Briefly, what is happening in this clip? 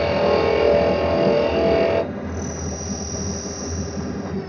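ProtoTRAK RLX CNC lathe running a turning cycle: steady spindle running with a rise in pitch.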